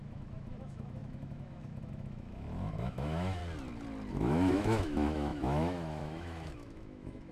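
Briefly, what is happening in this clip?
Trials motorcycle engine running at a low idle.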